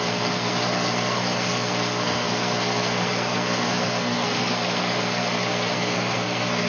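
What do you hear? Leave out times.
Steady low hum made of several even tones, over a faint hiss.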